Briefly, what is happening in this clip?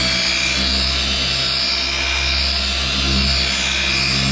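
A few faint clicks.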